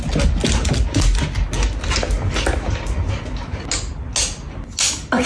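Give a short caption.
A dog panting and whimpering with excitement, over many irregular clicks and knocks from the dog wheelchair's frame and harness clips being handled and fastened.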